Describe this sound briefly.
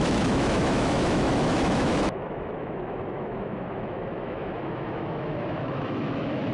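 Military jet engines. A Sukhoi Su-25's turbines whine at taxi with a few steady high tones.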